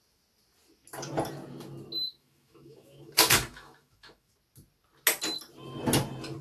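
A Victor Brave Sword badminton racket being strung with BG80 string on a stringing machine. There are three bursts of work, each with a low steady hum about a second long, the string rubbing as it is pulled and tensioned, and sharp clicks. The loudest click comes a little past the middle.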